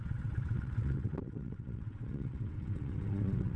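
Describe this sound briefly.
2013 Honda Fury's 1312 cc V-twin, through its stock exhaust, idling.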